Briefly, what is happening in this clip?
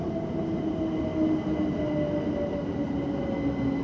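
Gatwick Express Class 387 electric train running past at speed.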